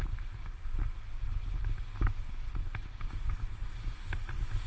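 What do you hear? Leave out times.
Mountain bike riding over a dirt road: a steady low rumble of wind buffeting and road vibration on the bike-mounted microphone, with frequent small knocks and rattles as the bike jolts over the bumps.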